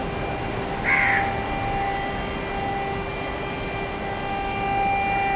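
A crow caws once, about half a second in, over the steady wash of sea surf breaking on the shore, with a few faint steady tones underneath.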